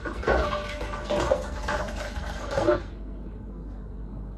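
Thick tomato purée poured from a measuring pot into a large metal basin, splashing and glugging unevenly; the pouring stops a little after two and a half seconds in.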